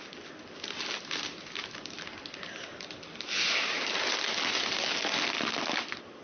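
Foil letter balloon crinkling and crackling as it is handled, then, about three seconds in, one long breath blown through a plastic straw into the balloon's valve: a steady rush of air lasting about two and a half seconds as the foil balloon fills.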